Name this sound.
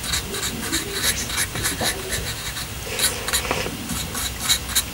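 paintbrush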